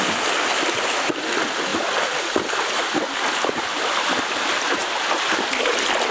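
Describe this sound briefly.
Fast shallow stream rushing steadily, with splashes from a person wading and pulling a piece of meat through the current.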